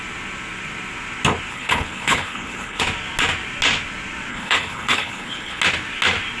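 Claw hammer driving a nail into a wooden strip: about ten sharp taps, roughly two a second, starting nearly one and a half seconds in.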